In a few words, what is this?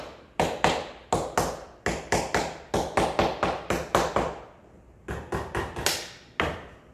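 hammer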